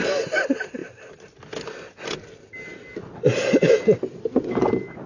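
Car keys jangling and rattling as someone gets into a car, with knocks and handling noise. About halfway through, a high dashboard warning chime starts beeping steadily, roughly once a second.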